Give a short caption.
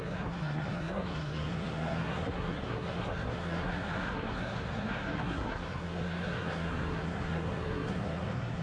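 Can-Am Maverick side-by-side's engine running under way, heard from inside the open cab.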